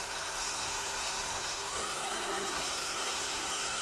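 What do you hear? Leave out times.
DeWalt 20V MAX XR brushless cordless drill running continuously with a wire brush, scrubbing carbon and gasket residue off a Briggs and Stratton cylinder head. The sound dips briefly a few times, as the drill keeps wanting to cut off.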